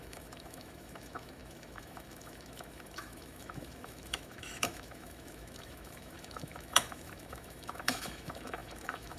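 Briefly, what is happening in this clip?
Stainless steel stockpot of beef and papaya soup simmering.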